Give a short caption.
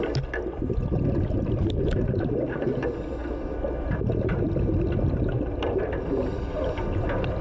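Scuba regulator exhaust bubbles heard underwater.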